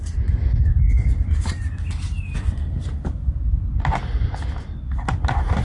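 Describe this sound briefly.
Handling noise as a drone flight battery is lifted out of a foam case and slid into a DJI Phantom 3 quadcopter: scattered light plastic clicks and rustles.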